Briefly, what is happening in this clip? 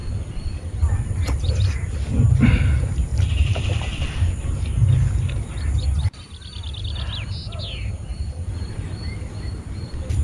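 Cattle being driven past.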